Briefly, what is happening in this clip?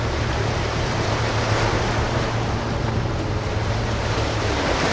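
Steady rush of water from a boat's wake, swelling and easing, over a low, steady boat-engine hum.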